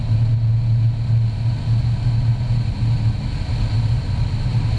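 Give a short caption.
Chevrolet C7 Corvette Grand Sport's 6.2-litre LT1 V8 accelerating hard on track, heard from inside the cabin over a steady deep drone of exhaust and road noise.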